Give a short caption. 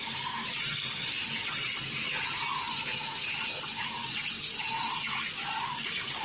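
Milk squirting from hand-pulled teats into a steel pail: a continuous hiss of liquid streams hitting the milk.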